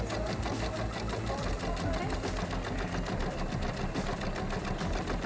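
Janome electric sewing machine stitching at a steady speed, its needle strokes making a rapid, even ticking.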